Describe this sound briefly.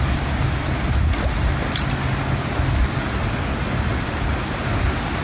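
Steady rain falling on open water, over a low rumble, with a few small sharp drips or splashes scattered through.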